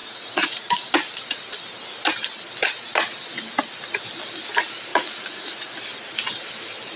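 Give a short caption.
Timber Wolf ClaimStaker bowie knife blade (3Cr13 stainless clip point) shaving and chopping bark and wood off a small stick to carve a stake point.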